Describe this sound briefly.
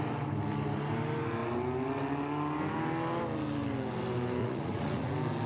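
Several front-wheel-drive stock cars racing, their engines revving at once, with many engine notes rising and falling over one another.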